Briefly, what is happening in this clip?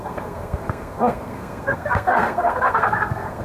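A volleyball being struck by players' hands and forearms during a rally.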